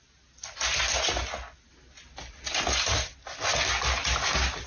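A Labrador puppy's claws clicking and paws thumping on a hardwood floor as she hops and scrambles about, in quick irregular spurts starting about a second in.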